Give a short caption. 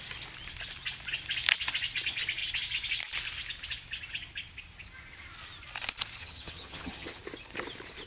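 Dry bamboo leaves and stalks rustling and crackling as young bamboo shoots are picked by hand.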